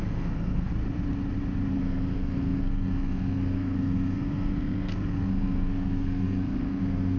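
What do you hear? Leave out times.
Car engine and road noise heard from inside the cabin while driving, a steady hum whose pitch shifts a little now and then as the speed changes.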